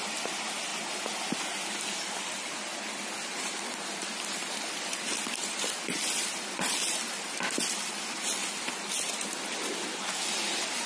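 Steady hiss of a small forest stream, with a few sharp crackles of dry leaf litter underfoot around the middle.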